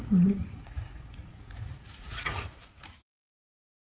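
A woman's brief "mm-hmm", then faint room tone with one soft noise about two and a half seconds in; the sound cuts off to dead silence a little after three seconds.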